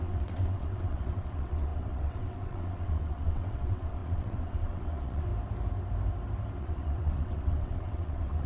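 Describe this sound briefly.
Rubber-tyred Bombardier Innovia APM 300 people mover running along its concrete guideway, heard from inside the front of the car: a steady low rumble with a faint steady whine above it.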